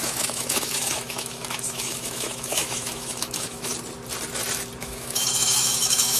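Light crackling over a steady low hum. About five and a half seconds in, dry small pasta is poured from a plastic bag into a hot ceramic-coated frying pan with a little oil, and it patters and rattles onto the pan for about a second and a half.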